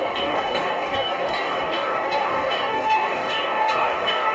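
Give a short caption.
O gauge MTH Premier Seaboard Centipede model diesel locomotives running along the layout track.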